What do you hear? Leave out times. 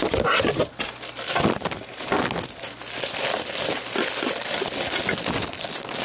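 Plastic packaging crinkling and rustling as it is handled and pulled at to get it open, in irregular bursts of crackles.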